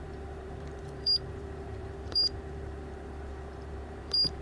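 Three short high-pitched beeps from the Cat PM622 cold planer's grade and slope control panel as its side buttons are pressed: about a second in, again a second later, and near the end. A steady low hum runs underneath.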